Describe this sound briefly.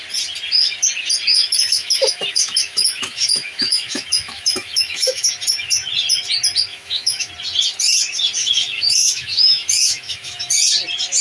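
A rooster's beak tapping on a plastic tabletop as it pecks grain, in quick irregular clicks, over steady high chirping of small birds.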